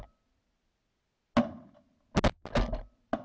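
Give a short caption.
Volley of shotgun shots from several hunters.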